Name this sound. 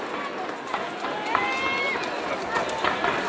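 crowd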